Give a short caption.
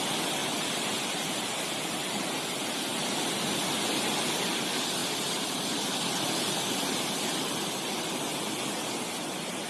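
Heavy flood discharge through the fully opened gates of a river barrage: a steady rush of churning water that keeps up without a break.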